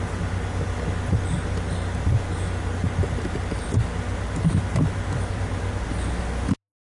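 Steady low background hum and hiss with a few scattered soft knocks and clicks. The sound cuts off to dead silence near the end.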